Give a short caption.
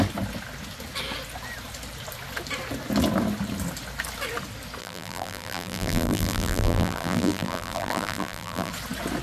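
Intermittent splashing and trickling water, with scattered sharp clicks and knocks of handling.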